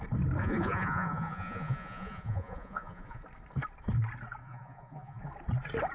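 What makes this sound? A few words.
scuba bubbles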